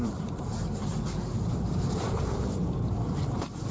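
Steady low drone of engine and road noise inside the cabin of a moving car, with a short click near the end.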